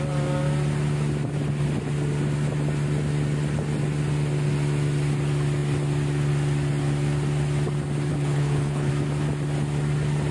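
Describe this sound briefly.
Small open boat's engine running steadily under way, a constant low drone that holds the same pitch throughout, over the rush of water past the hull.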